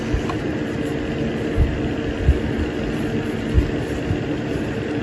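Steady low machine hum, with a few faint knocks as a screw is tightened down with an Allen wrench.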